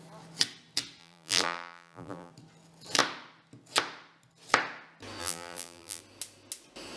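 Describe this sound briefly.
A kitchen knife chopping through raw pumpkin onto a plastic cutting board: a series of sharp chops, several with a short drag as the blade goes through the hard flesh.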